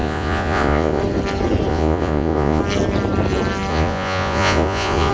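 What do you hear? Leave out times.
Propeller-driven Extra 300 aerobatic model aircraft flying overhead, powered by a DA-170 twin-cylinder two-stroke petrol engine.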